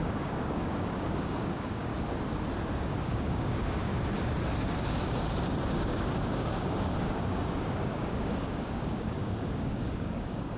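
Rough sea swell surging and breaking over a boulder bed: a steady, loud rush of surf that swells a little about four and a half seconds in.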